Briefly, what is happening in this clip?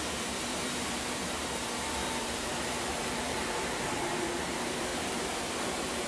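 Steady rushing hiss of rain and wind, with a Transport for Wales diesel multiple unit running past the platform beneath it; the train's faint hum swells slightly late on.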